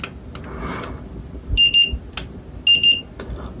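Handheld infrared thermometer gun beeping as it takes temperature readings off the back of a phone: two quick double beeps, high and clear, about a second apart.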